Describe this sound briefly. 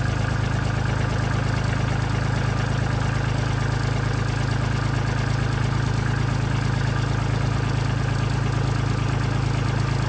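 Kubota tractor's diesel engine idling steadily, with no change in speed.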